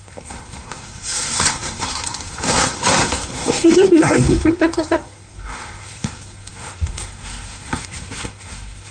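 Rustling and scraping of a hand and a small animal against a ribbed plastic pet tunnel and loose wood-shaving bedding, with a run of louder scrapes and a brief low hum near the middle, then quieter scattered ticks.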